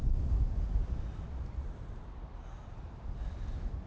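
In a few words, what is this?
wind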